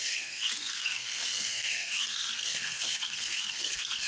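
Steel kitchen knife blade being stroked back and forth across a wet whetstone: a steady, continuous grinding scrape.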